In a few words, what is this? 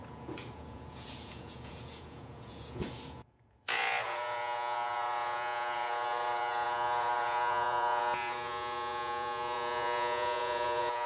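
paint sprayer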